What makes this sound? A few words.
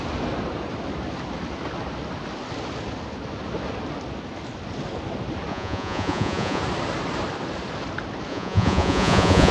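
sea waves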